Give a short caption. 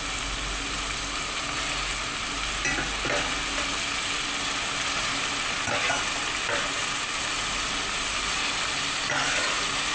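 Boneless chicken pieces sizzling as they fry in tomato masala in a steel kadhai, a steady hiss that grows a little louder.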